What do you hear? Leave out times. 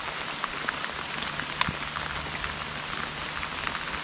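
Steady rain falling on a lake and an open boat, a dense hiss of many small drop hits.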